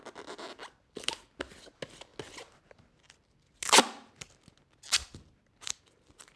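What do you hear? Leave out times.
Roll of duct tape being handled.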